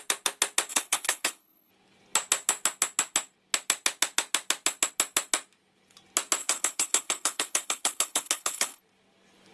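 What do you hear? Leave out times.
Hammer striking steel, driving pillow block bearings onto a steel tube.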